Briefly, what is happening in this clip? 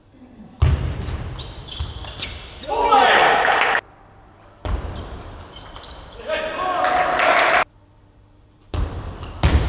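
Table tennis rallies in a large hall: the ball clicking off paddles and table, each point ending in a spell of shouting and crowd noise. About five points follow one another, each cut off abruptly.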